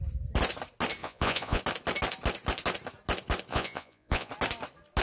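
Rapid pistol fire from two competitors shooting head to head in an IPSC handgun shoot-off. Quick strings of overlapping shots begin about half a second in, break off for about a second around four seconds in, then resume.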